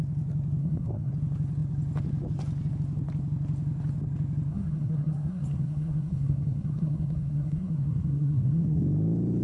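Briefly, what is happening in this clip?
Subaru Impreza WRX STi's turbocharged flat-four boxer engine heard at the tailpipe, idling steadily.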